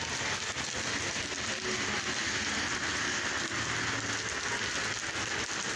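Heavy rain falling steadily onto a wet street, an even hiss throughout.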